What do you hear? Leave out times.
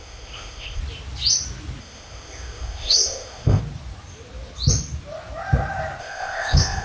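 Bird calls in a garden.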